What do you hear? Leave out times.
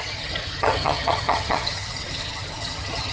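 Chopped onion dropped into hot cooking oil.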